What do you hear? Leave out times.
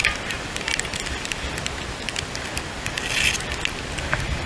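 Skis swishing through snow on downhill turns.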